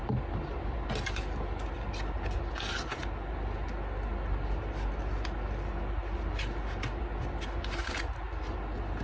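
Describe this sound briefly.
Black cardstock being handled, pressed flat and slid into place, with scattered light rustles and taps.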